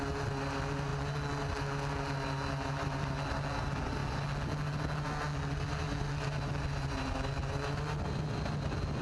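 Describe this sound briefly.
Quadcopter drone's electric motors and propellers whirring up close, a loud steady buzz.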